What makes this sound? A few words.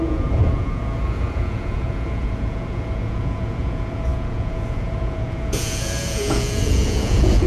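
electric train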